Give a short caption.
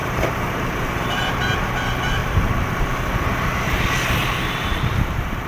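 Road traffic and wind rumble heard from a moving vehicle on a city road.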